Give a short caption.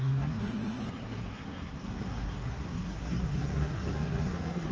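Twin-turbo Lamborghini Huracán V10 engine running while driving, its pitch rising and falling several times as it accelerates and eases off.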